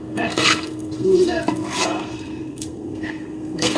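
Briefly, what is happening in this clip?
A metal utensil stirring macaroni and shredded cheddar in a glass baking dish: soft scraping with several sharp clinks against the glass.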